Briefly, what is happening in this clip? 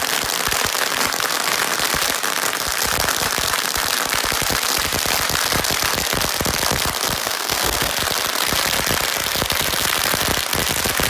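Strings of firecrackers going off on the ground in a continuous, rapid crackle of bangs that never lets up.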